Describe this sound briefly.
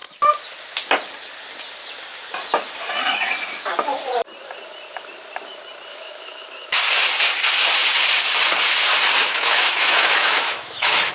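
A knife cutting limes on a stone slab in a run of irregular sharp knocks, with chickens clucking.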